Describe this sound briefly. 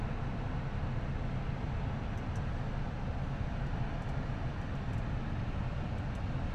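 Steady rush of the climate-control blower with a low rumble underneath, inside the cabin of a parked car with its engine running.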